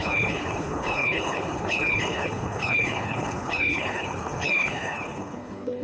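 Red-shouldered hawk calling a repeated series of about seven downslurred 'kee-ah' screams, evenly spaced under a second apart, over steady outdoor background noise.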